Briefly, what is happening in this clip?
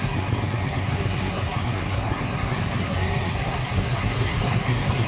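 Heavy diesel engines of a Komatsu PC1250 hydraulic excavator and an HD785 dump truck running during loading, a steady low drone.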